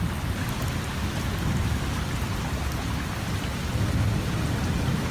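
Heavy rain pouring steadily onto a street, with drops ticking close by.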